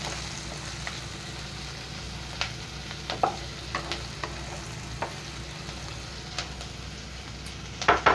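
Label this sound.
frying onions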